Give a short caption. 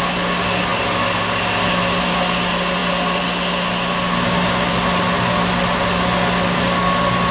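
CNC milling machine spindle running steadily, a quarter-inch chamfer mill engraving a logo into a small metal badge pin under flood coolant: an even whir with a steady whine and coolant hiss.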